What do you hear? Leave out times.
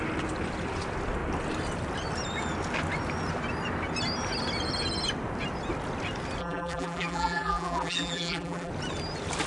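Waterbirds calling on and off over a river.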